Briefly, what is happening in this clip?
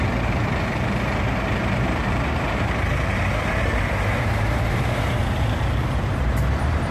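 Street traffic with buses and cars passing close by, their engines and tyres giving a steady rumble.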